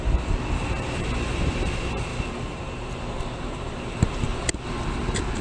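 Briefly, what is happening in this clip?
Residential heat pump outdoor units running: a steady hum of compressor and condenser fan with a rushing of air.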